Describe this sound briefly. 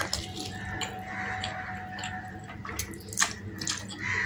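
Masala Maggi instant noodles slurped off a fork into the mouth: a run of wet, irregular sucking slurps broken by sharp lip smacks.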